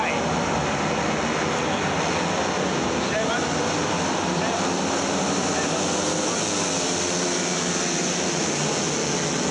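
A grid of small-capacity racing motorcycles (80 to 200 cc) revving and accelerating away together from a standing start. Their many overlapping engine notes climb in pitch as the pack pulls away.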